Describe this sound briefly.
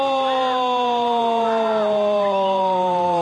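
A Spanish-language football commentator's drawn-out 'gooool' goal call.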